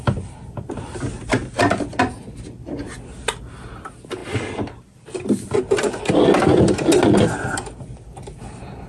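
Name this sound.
sewing machine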